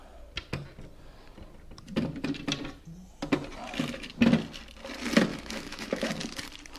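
Plastic clicks and knocks from an electrical enclosure being opened and handled: a hinged clear cover and the box's parts. Near the end a plastic bag of cable glands rustles.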